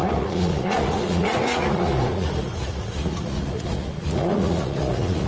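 4x4 SUV engine revved hard, up and down about five times, with a lull a little past halfway, as it spins its tyres in a smoky burnout.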